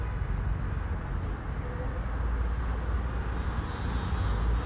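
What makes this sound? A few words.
traffic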